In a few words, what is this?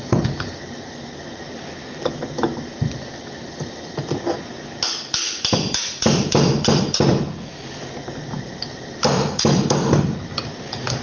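hammer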